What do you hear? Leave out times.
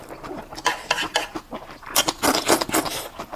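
People slurping noodles in a run of irregular noisy bursts.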